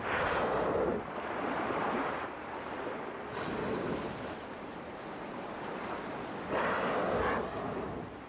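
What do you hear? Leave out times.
Sea water splashing and churning as a group of North Atlantic right whales roll and thrash at the surface, with three louder whooshing surges spread through.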